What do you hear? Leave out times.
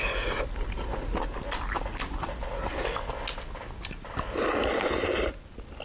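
Close-miked eating of malatang.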